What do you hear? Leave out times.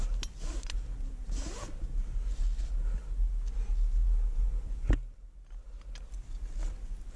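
Aluminium carabiners and quickdraws jangling, clicking and scraping against a rusted steel anchor chain as climbing gear is handled at the anchor, in many short clicks over a steady low rumble on the microphone.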